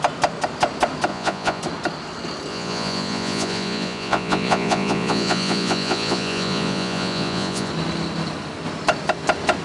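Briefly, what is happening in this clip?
Cleaver chopping a cucumber on a wooden chopping block.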